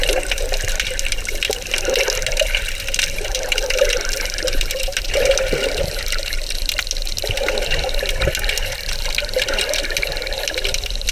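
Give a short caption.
Underwater sound heard through an action camera's waterproof housing: a muffled, steady wash of water with many small sharp clicks and crackles scattered throughout.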